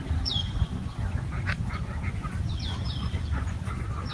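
Bird calls: a short, high whistle that falls in pitch, given four times, the middle two close together, over a steady low rumble.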